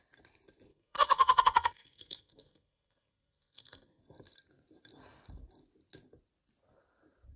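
Small crackles and clicks of a boiled balut's eggshell being cracked and peeled by hand, scattered irregularly with quiet gaps. A short, loud burst of voice comes about half a second in.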